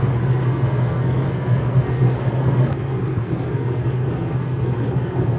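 Steady low hum with a faint, even hiss, with no distinct knocks or events.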